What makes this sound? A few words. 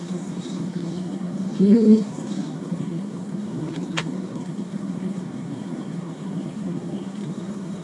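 ambience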